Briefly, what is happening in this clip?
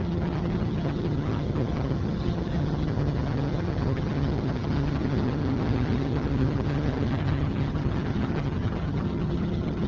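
Motorcycle engine droning at highway speed, about 100 km/h, its pitch shifting a little now and then, under heavy wind rush on the microphone.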